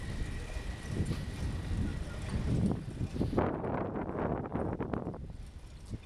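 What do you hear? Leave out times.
Wind buffeting the microphone of a camera riding on a moving bicycle, with the rumble and knocks of the ride over the road surface and passing street traffic.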